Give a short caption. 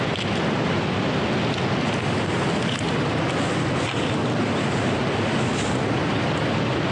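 Steady rushing of a fast-flowing river, mixed with wind buffeting the microphone, with a few faint ticks.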